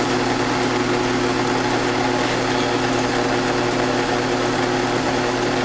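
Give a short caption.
Round-column mill-drill running steadily with an even motor hum while its spindle turns an edge finder.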